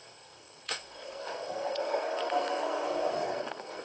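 Handling noise from a handheld camera being moved: a sharp click about a second in, then a faint rubbing rustle for a couple of seconds with another small click in the middle.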